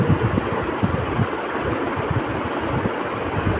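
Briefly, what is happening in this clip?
Potato wedges deep-frying in hot oil in an aluminium kadai: a steady sizzle with fine crackling and a few louder knocks.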